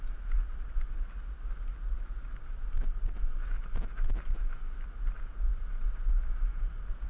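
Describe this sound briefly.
Wind buffeting the microphone of a bike-mounted GoPro while riding, a steady low rumble, with a scattered dozen or so sharp knocks and rattles as the bike jolts over the sidewalk.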